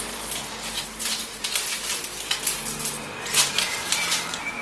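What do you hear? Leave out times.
Rustling of leaves and flower stems and the crinkle of raffia as a hand-tied bouquet is bound and pulled tight, in irregular small clicks and rustles.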